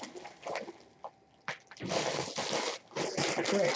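Plastic packaging being handled, with rustling and crinkling in two stretches: one about two seconds in and another near the end.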